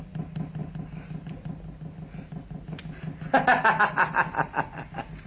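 A loud cackling laugh of rapid bursts, from about halfway through for nearly two seconds, over a steady ticking of about four clicks a second and a low hum.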